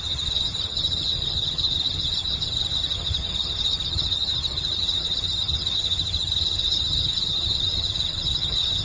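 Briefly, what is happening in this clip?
Crickets and other insects chirping steadily in a field at night: a continuous high trill, with a faster pulsing call above it.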